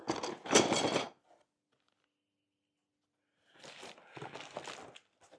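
Stiff plastic trellis panels clattering as they are handled and set down on a bench, then a cardboard box rustling and scraping as it is searched through.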